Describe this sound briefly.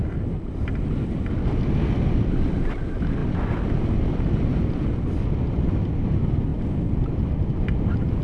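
Airflow buffeting the microphone of a selfie-stick camera on a paraglider in flight.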